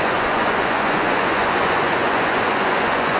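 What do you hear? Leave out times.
Fast mountain stream rushing over rocks in whitewater.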